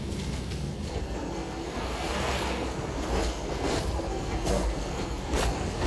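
A 120-year-old open electric tram car of the Sintra line running on its track: a steady heavy rumble and rattle, with a few sharp knocks from the wheels on the rails.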